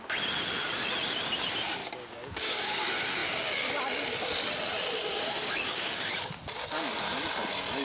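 Electric motor and gear drivetrain of a radio-controlled rock crawler running as it climbs over boulders. The sound stops briefly twice, about two seconds in and again past the middle.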